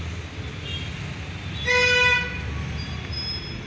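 A vehicle horn honks once, a single steady toot of about half a second, about two seconds in, over a low steady background hum.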